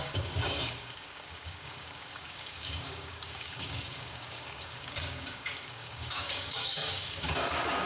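Small goby fish deep-frying in oil in a nonstick pan, sizzling steadily, with louder bursts of crackling spatter near the start and again from about six seconds in.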